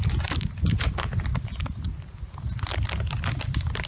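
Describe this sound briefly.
Clear plastic zipper bag crinkling while its press-seal zip is pressed shut by hand, giving a quick run of small irregular clicks, over a low rumble.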